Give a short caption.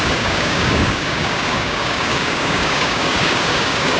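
Wind buffeting the microphone over the rush of waves past a sailboat under way in a rough sea: a steady rushing noise with gusty low rumbles.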